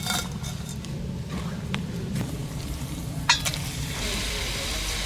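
Cubes of stew meat frying in a cast-iron Dutch oven over campfire coals, stirred with metal tongs that clink against the pot. There is a sharp clack about three seconds in, and the sizzle turns into a steady hiss near the end.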